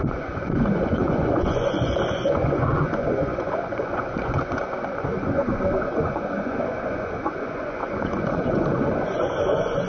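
Underwater ambience recorded through a camera housing: a steady rushing water noise, with a few sharp knocks right at the start.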